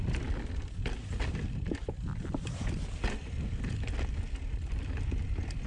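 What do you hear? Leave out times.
Mountain bike ridden over a rocky dirt singletrack: a steady rush of wind on the camera microphone with tyre noise on dirt and rock, broken by frequent short clicks and knocks as the bike rattles over the rocks.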